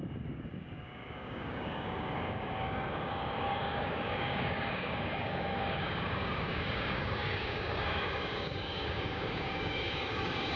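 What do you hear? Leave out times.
Boeing 777-200ER's twin Pratt & Whitney PW4090 turbofans at approach power as the airliner flies low directly overhead on final approach. The engine noise swells.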